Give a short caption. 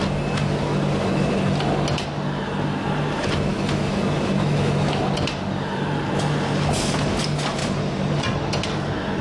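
Automatic cotton swab making machine running: a steady low hum under rapid, irregular clicking and clattering of its mechanism.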